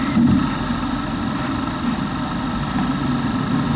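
Steady low background hum with a few faint steady tones above it, and one brief faint sound about half a second in.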